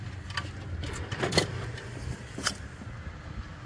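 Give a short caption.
Scattered light clicks and knocks of hands handling wiring and parts in a car's engine bay.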